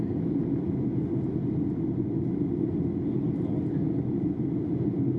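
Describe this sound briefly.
Steady cabin noise of a Boeing 737-800 airliner in flight: an even, unchanging rushing hum, strongest in the low range.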